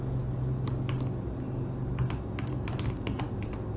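Computer keyboard being typed on: a run of quick, irregular keystroke clicks, with a low steady hum underneath for the first half.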